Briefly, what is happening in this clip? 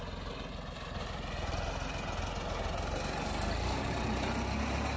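Kubota B2420 compact tractor's three-cylinder diesel engine running under load as it pulls a ridger through the soil.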